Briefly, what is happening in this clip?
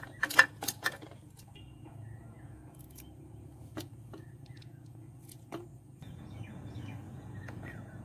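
Stone pestle pounding whole ber (Indian jujube) fruits in a black stone mortar.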